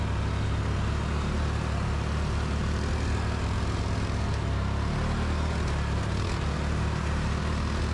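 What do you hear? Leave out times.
Can-Am ATV engine running steadily as the quad rides a rough trail, heard from on board.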